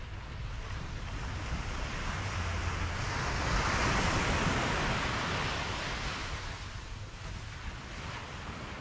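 Sea surf breaking on a sandy beach: one wave's wash swells to its loudest about three and a half seconds in, then fades as it runs up the shore.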